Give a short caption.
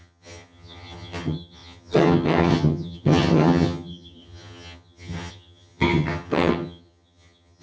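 Wooden workpieces being handled and set down on a workbench: a series of irregular knocks and thunks.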